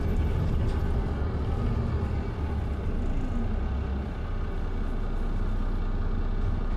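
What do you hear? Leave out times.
Mercedes-Benz Citaro C2G hybrid articulated bus's engine and Voith automatic gearbox, heard from the rear seats just in front of the engine, running steadily while the bus drives.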